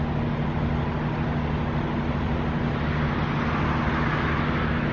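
Steady road traffic noise from cars passing on the street, with a constant low hum underneath.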